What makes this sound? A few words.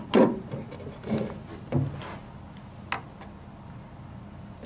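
plastic case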